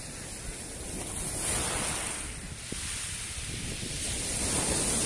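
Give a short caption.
Sea surf.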